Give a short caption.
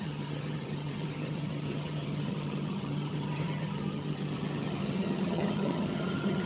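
Perodua Axia hatchback's engine idling with a steady low hum.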